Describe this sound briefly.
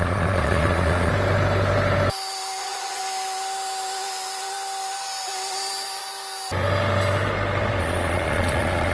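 Bobcat compact excavator's diesel engine running steadily under load, carrying a planter slung from its bucket.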